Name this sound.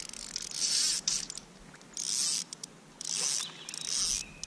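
fishing reel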